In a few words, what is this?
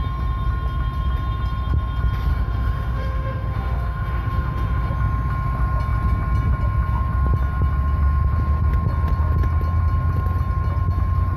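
crossing alarm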